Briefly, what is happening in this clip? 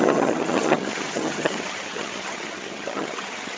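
Wind buffeting the microphone over the wash of waves and water on the open sea, in uneven gusts.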